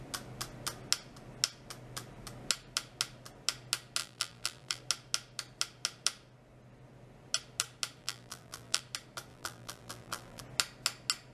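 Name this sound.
ultrasonic probe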